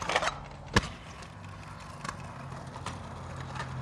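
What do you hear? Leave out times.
Kick scooter wheels rolling on asphalt, with a few sharp clacks of the scooter.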